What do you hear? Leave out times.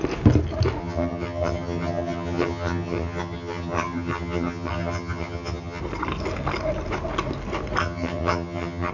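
Close-up chewing and biting of a soft bread roll filled with spicy sausage and onion: moist mouth clicks and squelches, with a few louder crunchy bites along the way.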